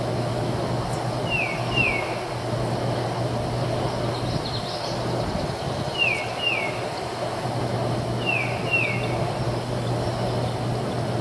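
A bird calling outdoors: pairs of short, falling whistled notes, repeated every two seconds or so, over a steady low background hum.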